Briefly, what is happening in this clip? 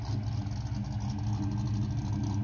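1995 Ford Mustang GTS with a 347 stroker small-block V8 idling steadily through a new 3-inch Dynomax Ultra Flo exhaust.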